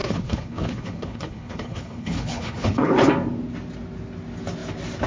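Poster-board template being handled and pressed into place by hand: faint paper rubbing and rustling, with a louder scraping rasp about three seconds in.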